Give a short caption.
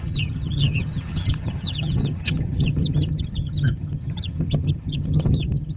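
Young chickens giving many short, high peeping chirps and clucks as they crowd and peck at bread, over a low rumbling noise.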